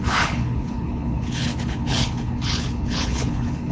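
A few faint, brief scratchy rustles from a plastic wood-graining rocker tool being handled and worked over a wet-painted wooden strip, against a quiet room.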